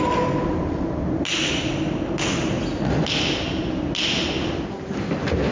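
A held sung note fading out, then about five sharp taps or knocks at uneven intervals, each ringing briefly in a large, bare, echoing room.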